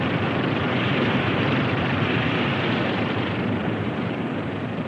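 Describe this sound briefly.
Corporal missile's acid-aniline liquid-fuel rocket motor firing at liftoff and climb-out.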